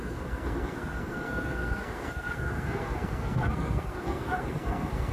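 New York City subway train approaching the station: a steady low rumble of wheels on rail with a faint high steady whine, and a louder knock about three and a half seconds in.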